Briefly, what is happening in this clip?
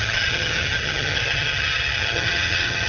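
Formula Vee race car's 1200cc air-cooled Volkswagen flat-four engine, heard onboard and driven hard, its revs climbing in long rising sweeps and dropping back several times.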